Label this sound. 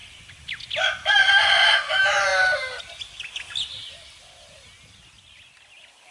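rooster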